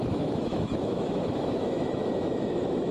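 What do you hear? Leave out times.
Motorcycle engine running on the move, mixed with wind rushing over the bike-mounted microphone.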